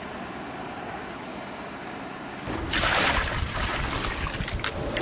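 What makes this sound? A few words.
pouring water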